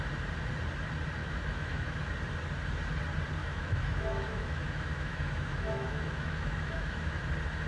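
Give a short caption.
Electric fan running close by: a faint, steady whirring drone with a low hum.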